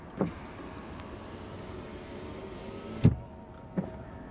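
Rear door power window motor of an Audi A8 running with a steady whir, which stops with a loud thunk about three seconds in. Short switch clicks come near the start and again about four seconds in.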